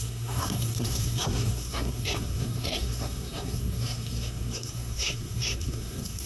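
Toy poodle chewing and tugging at a plush turtle squeaky toy: soft irregular gnawing, crunching and fabric rustles, with a few sharper bites about one and a half and three seconds in.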